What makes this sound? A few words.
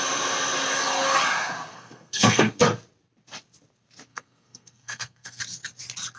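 heat gun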